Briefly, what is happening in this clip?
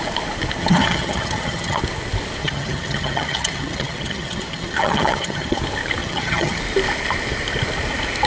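Muffled underwater sound from a camera held beneath the surface: faint water movement and bubbling that swells now and then, with scattered soft clicks and knocks.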